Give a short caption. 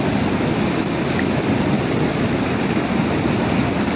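Fast river rapids rushing steadily over rocks, a constant roar of whitewater.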